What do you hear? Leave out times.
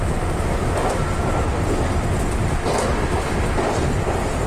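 Meitetsu electric multiple-unit train running at speed, heard from the front of the leading car: a steady loud rumble of wheels on rail, with irregular clicks and clatters from the track.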